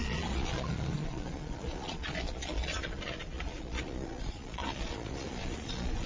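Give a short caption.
Brass pan being tin-coated over a gas burner: fizzing and rubbing from inside the hot pan over a steady low burner rumble, with scattered sharp metal clicks as the pan is handled.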